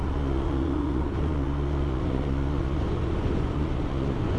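BMW R1250RT boxer-twin engine accelerating under throttle, its revs climbing, dropping once about a second in on a clutchless quickshifter upshift, then climbing again.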